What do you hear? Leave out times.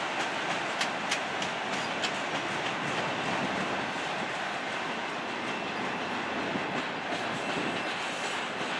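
CN freight train's autorack cars rolling past: a steady rumble of steel wheels on rail with irregular clicks and clanks as the trucks cross rail joints.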